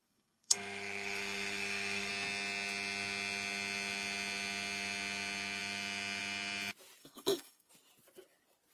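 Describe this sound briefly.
Microwave oven transformer humming with a loud, steady mains buzz as it drives current through a sausage.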